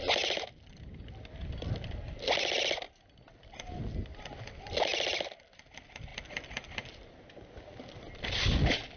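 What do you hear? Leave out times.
Airsoft automatic electric gun firing on full auto.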